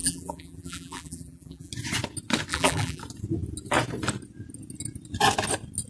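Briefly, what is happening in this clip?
Boiled potatoes being mashed and squeezed by hand in a plastic bowl: soft squishing with irregular light clicks and clinks, fitting glass bangles on the wrist knocking together as the hand works.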